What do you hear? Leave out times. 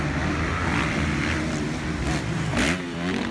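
Several motocross bikes' engines revving hard, pitch rising and falling again and again as the riders work the throttle and shift, with a few short sharp knocks among them.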